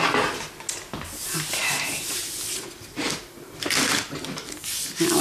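A metal tray slid across a cutting mat with a few light knocks, then paper rustling and being handled on a wooden board, with a single spoken word near the end.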